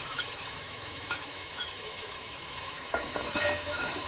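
Minced mutton sizzling as it fries in hot oil in a metal pot, with a few light clinks near the start. From about three seconds in a metal slotted spoon stirs it, scraping and knocking against the pot with short ringing clangs.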